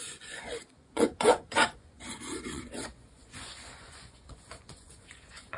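Metal palette knife scraping and spreading paint across a textured canvas in short rasping strokes, three sharper ones close together about a second in, then only faint rubbing.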